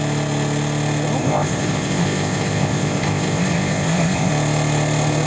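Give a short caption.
Motorcycle engine running and being revved up in stages.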